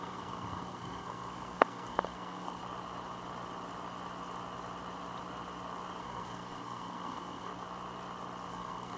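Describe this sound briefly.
Steady bubbling of water in a goldfish quarantine tub over a constant low hum.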